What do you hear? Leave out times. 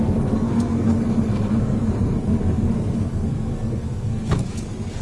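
Cabin noise inside a moving Scion tC.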